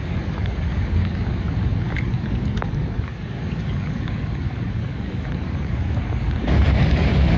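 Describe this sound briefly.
Light rain outdoors.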